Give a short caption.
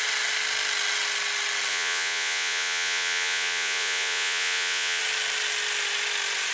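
Electric drill boring a 12 mm hole into a masonry column with a masonry bit.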